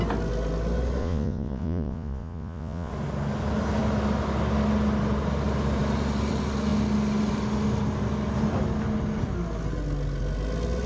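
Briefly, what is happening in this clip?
Cummins M11-C six-cylinder turbo diesel of a Halla HE360LCH excavator running steadily.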